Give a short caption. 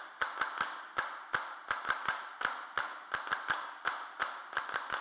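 Castanets (castañuelas) played by two seated players together.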